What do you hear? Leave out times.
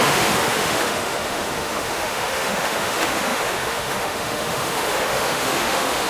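Ocean waves washing ashore.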